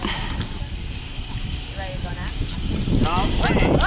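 Wind rumbling and buffeting on the microphone, with an indistinct voice that gets louder in the last second.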